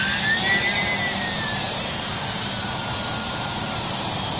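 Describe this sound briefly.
E-flite UMX Yak 54 micro RC plane's small brushless electric motor and propeller whining at takeoff.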